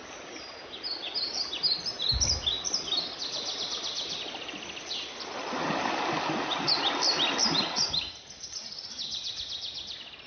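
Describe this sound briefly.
Several birds chirping and trilling in the bush.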